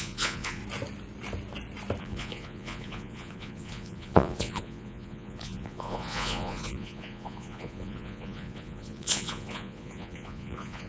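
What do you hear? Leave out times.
Close-miked eating.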